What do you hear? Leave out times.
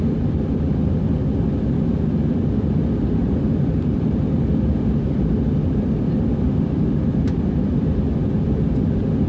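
Airbus A320 in flight after takeoff, heard from inside the cabin: engine and airflow noise as a steady, even low drone.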